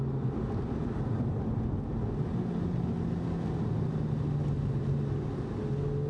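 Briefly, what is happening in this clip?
Porsche flat-six engine heard from inside the cabin, revs climbing and falling with throttle and gear changes.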